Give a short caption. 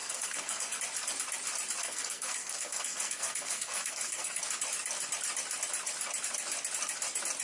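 Fast, steady mechanical clicking with no pauses.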